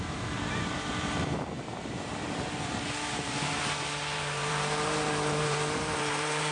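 Hyundai Galloper SUV driving through deep snow, its engine pulling steadily under load, over a loud rushing hiss of snow spraying off the tyres and body.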